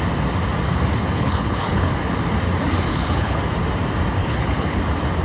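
Steady low outdoor rumble of distant city and railway traffic, mixed with wind buffeting the microphone.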